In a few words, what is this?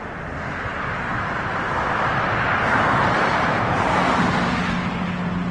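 engine noise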